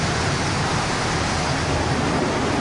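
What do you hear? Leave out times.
Steady, loud rushing noise of a car wash workshop.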